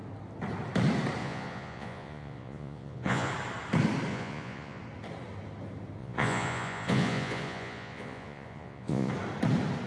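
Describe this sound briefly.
A basketball bouncing on a hardwood gym floor during a shooting session.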